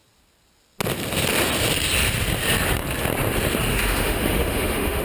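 Explosive demolition charges detonating on the legs of a steel lattice water tower: a sudden loud blast about a second in, then further sharp cracks over a continuing rumble as the legs are cut for a controlled felling.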